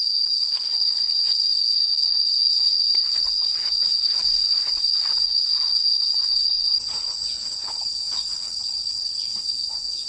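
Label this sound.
insects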